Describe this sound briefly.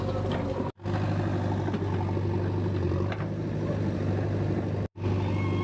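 JCB 3DX backhoe loader's diesel engine running steadily while the backhoe arm digs and dumps soil, with a few short knocks.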